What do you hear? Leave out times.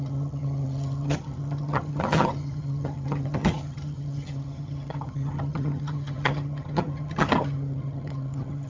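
Scattered knocks and short scrapes of plastic cooler mounting blocks and a large cooler being set and shifted into place on a boat deck, over a steady low hum.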